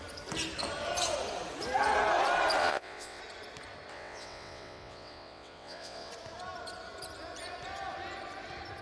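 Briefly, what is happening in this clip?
Live basketball game sound in a large, echoing arena hall: a ball bouncing on the hardwood court and sharp knocks of play, under loud voices.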